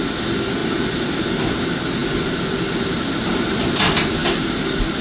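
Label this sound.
fan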